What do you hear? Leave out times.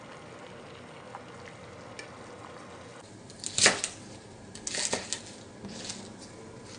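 Kitchen prep sounds: a knife chopping chives on a wooden cutting board.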